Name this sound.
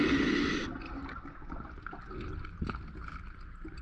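diver bubbles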